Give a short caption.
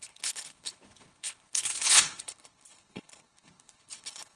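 Hook-and-loop (Velcro) straps of a fabric grab handle being ripped apart and pressed together around a roll-cage bar: several short tearing bursts.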